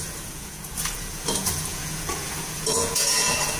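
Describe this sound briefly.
Murukku deep-frying in hot oil in a metal kadai: steady sizzling and bubbling, with several short, louder bursts. A slotted metal ladle clinks and scrapes against the pan.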